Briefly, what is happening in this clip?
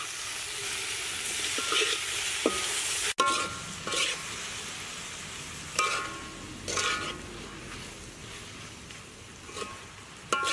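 Metal spatula stirring and scraping in a metal wok.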